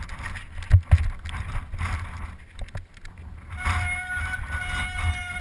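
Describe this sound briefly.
Bicycle rattling and knocking over a rocky mountain path, with wind rumbling on the camera's microphone.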